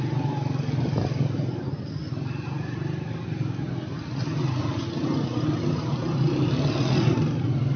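Motorcycle engine running steadily while riding through a narrow street, a low drone that swells briefly about six and a half seconds in.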